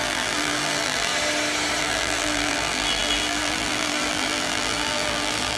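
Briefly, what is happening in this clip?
CNC router spindle running with a steady high whine while its bit cuts wood with a rasping hiss.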